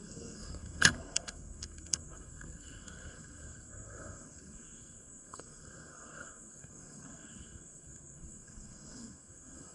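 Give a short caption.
Insects chirring steadily at a high pitch in a summer-evening chorus over quiet water.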